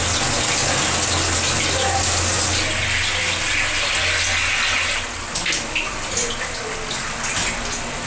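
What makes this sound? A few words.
water tap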